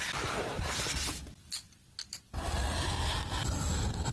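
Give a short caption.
Paper and sticker handling on a dot-grid notebook: pages flipped, stickers peeled from their backing and laid down with metal tweezers, in irregular rustles, scrapes and sharp taps.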